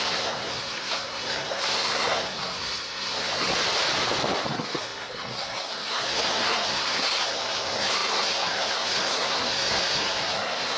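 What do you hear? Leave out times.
Strong gusting wind buffeting the microphone, over choppy reservoir waves slapping and breaking against the bank.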